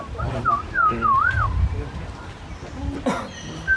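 A high whistle wavering up and down in pitch in a few short phrases, with faint low voices under it at the start. A single sharp squeak about three seconds in.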